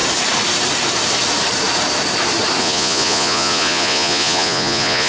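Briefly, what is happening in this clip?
Steady rushing hiss.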